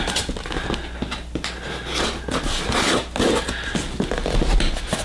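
Cardboard shipping box being handled: hands gripping, sliding over and shifting it, giving scattered light taps, scrapes and rustles of cardboard.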